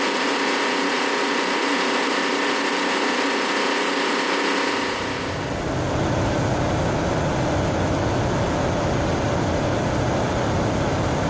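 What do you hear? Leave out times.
Steady, loud drone of running machinery in a ship's engine room.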